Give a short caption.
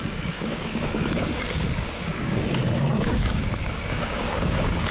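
Mountain bike rolling downhill on a dirt singletrack: continuous rumble of tyres and air on the microphone, with frequent rattles and knocks from the bike jolting over roots and bumps.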